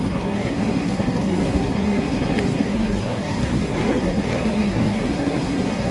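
Steady low rumble with a constant hum, the background noise of an underground metro station platform.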